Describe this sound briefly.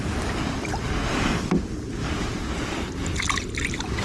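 Jacket and clothing rustling close to the microphone as the wearer shifts about.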